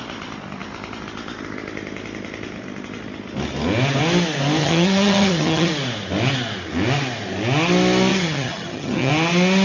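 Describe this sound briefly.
Two-stroke gas chainsaw idling.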